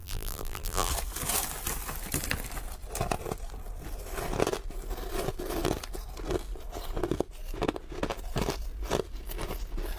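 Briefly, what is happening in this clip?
Hard white crushed ice being chewed close to a clip-on microphone.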